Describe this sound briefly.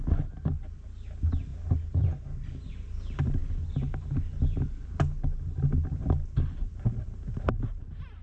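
Open-top Moke car on the move: a low wind rumble on the roof-mounted camera's microphone, with many irregular knocks and rattles.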